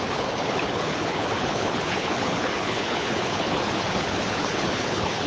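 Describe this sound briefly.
Shallow river running over stones and gravel: a steady rush of water.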